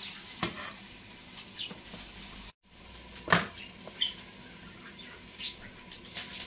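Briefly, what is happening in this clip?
Chicken frying with a steady sizzle in a saj pan.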